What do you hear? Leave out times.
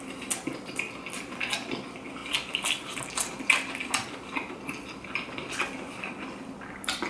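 A mouthful of crispy battered lemon chicken being chewed and crunched, with irregular crackles and small clicks throughout.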